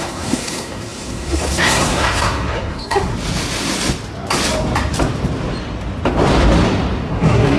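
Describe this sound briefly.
Cab interior noise of a DAF XF 106 truck on the move: a low engine and road drone, with irregular surges of wind and road noise and short knocks and rattles throughout.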